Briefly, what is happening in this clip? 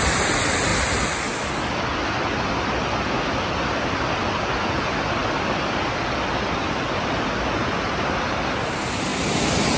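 Rushing white water of a waterfall and a rocky mountain stream, a loud steady wash of noise.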